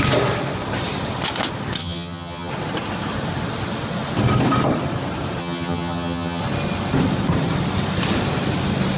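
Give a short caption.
Automated sheet-metal bending line for chest-freezer side panels running.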